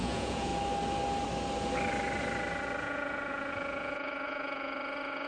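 A loud, steady mechanical drone with several steady whining tones, the higher tones joining about halfway through.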